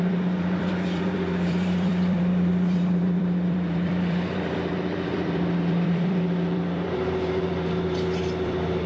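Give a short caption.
Diesel locomotive's engine running with a steady low drone as it hauls a loaded freight train toward the camera.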